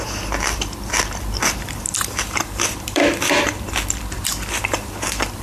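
Close-miked mouth sounds of a person chewing a forkful of salad: a run of small irregular crunches and wet clicks, with a couple of louder ones about three seconds in.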